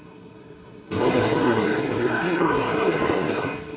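A burst of steady, engine-like noise with a few faint steady tones, coming through a video-call participant's open microphone. It starts abruptly about a second in and fades out just before the end.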